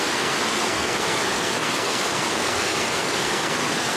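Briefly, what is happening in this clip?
Heavy rain pouring down steadily: a continuous dense hiss of drops, without a break.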